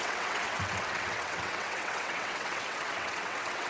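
Steady applause from a large audience, many people clapping together.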